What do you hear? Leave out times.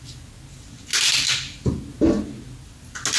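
Kitchen knife cutting vegetables on a wooden cutting board: a handful of separate, soft cuts and scrapes.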